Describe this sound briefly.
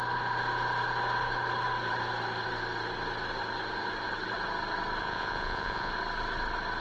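A vehicle running steadily along a road, heard from a camera mounted on it.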